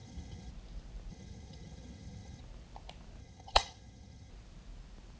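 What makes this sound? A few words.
battery cover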